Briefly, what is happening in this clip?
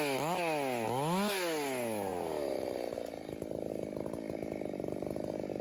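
Two-stroke chainsaw with a 28-inch bar cutting into the trunk of a large conifer during felling. The throttle is blipped up and down in quick revs.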